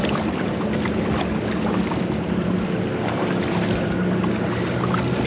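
Steady lakeshore background: wind on the microphone and water lapping at the rocky shore over a low steady hum, with a few faint clicks.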